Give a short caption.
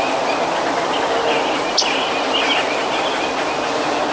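Swarm of bees buzzing steadily in a flowering holly tree, a dense continuous hum. Birds chirp over it in short falling notes, in clusters.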